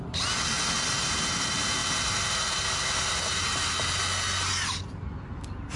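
Cordless drill drilling into the fiberglass transom of a ski boat for a third mounting screw. It starts abruptly about half a second in, runs as a steady high whine for about four and a half seconds, and stops.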